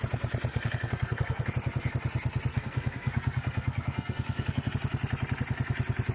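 Yamaha SRX600's air-cooled single-cylinder four-stroke engine idling steadily, a regular thump of about ten exhaust pulses a second.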